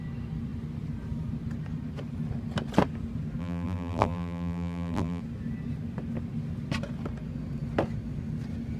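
Plastic blister-pack toy cars and shelf packaging being handled, giving several sharp clicks and taps, the loudest about four seconds in, over a steady low hum.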